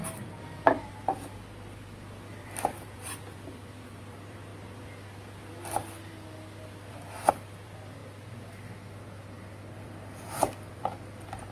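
Chef's knife slicing carrots on a wooden cutting board: about a dozen sharp knocks of the blade hitting the board at uneven intervals, some coming in quick pairs.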